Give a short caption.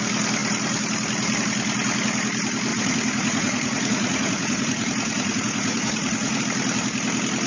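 Small piston engine of a Wallis autogyro running steadily and turning its pusher propeller.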